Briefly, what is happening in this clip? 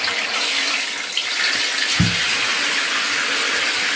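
Hand-held shower spraying water onto the bathtub floor and a wet cat, a steady rushing hiss that turns quieter and more uneven.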